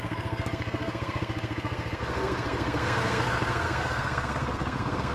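Motorcycle engine idling with an even, rapid pulsing beat, growing slightly louder about two seconds in.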